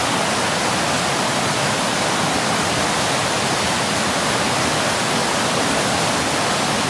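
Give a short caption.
Fast, shallow river rushing over rocks and through riffles: a steady, unbroken rush of water, more hiss than rumble.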